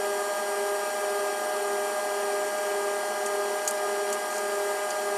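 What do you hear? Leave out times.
Steady electrical hum made of several unchanging tones, with a few faint, scattered clicks and taps as small laptop parts are handled and fitted.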